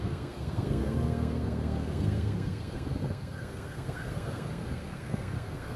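Congested road traffic heard from a bicycle threading between cars and motorcycles: engines running close by, louder for a couple of seconds from about half a second in as a vehicle's engine passes near.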